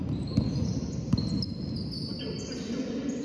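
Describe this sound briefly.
Basketball game on an indoor court: the ball bouncing, players' footsteps, and trainers squeaking on the floor, with short knocks and squeaks throughout.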